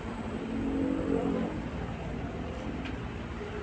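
Steady background rumble of road traffic, with a louder pitched drone that swells briefly from about half a second in and fades by about two seconds.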